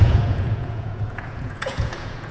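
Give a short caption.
Table tennis rally.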